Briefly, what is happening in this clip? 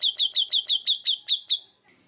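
White-rumped shama (murai batu) singing harsh rapid-fire bursts ('tembakan kasar'): phrases of fast rattling repeated notes, many ending in lower twisting whistled notes, with short pauses between them and several phrases repeated alike, as in an edited tutor recording.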